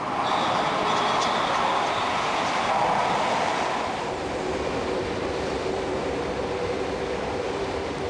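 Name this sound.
bullet train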